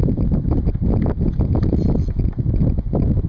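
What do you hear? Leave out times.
Wind buffeting the microphone in an uneven low rumble, with small waves slapping and lapping against a plastic kayak's hull.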